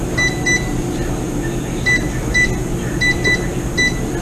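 Sharp microwave oven keypad beeping as buttons are pressed: seven short, high beeps at irregular intervals, some in quick pairs, over a low steady hum.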